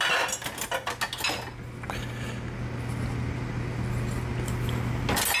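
A metal spoon and ceramic dishes clinking as they are handled in a dishwasher rack, a run of sharp clinks in the first two seconds, over a steady low hum. A short noisy burst comes near the end.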